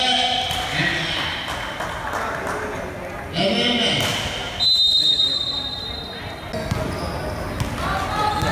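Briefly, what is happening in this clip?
Basketball being dribbled on a hardwood gym floor during play, with players' and spectators' voices echoing in the hall.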